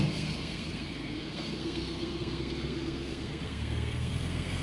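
Diesel car engine running, heard from inside the cabin as the car is driven: a steady low hum that grows a little louder about halfway through.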